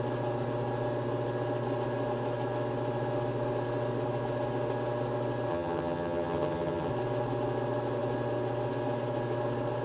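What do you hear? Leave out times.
Electric bowling-ball spinner's motor running with a steady hum while a wet 2000-grit sanding pad is held against the spinning ball.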